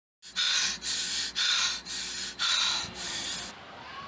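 A young man panting hard, loud quick breaths in and out, about six breaths in three seconds. The breathing begins about half a second in and stops shortly before the end.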